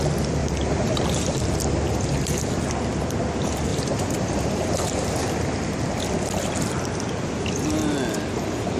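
Kayak paddle blades dipping and pulling through river water, with splashing and water trickling off the blades.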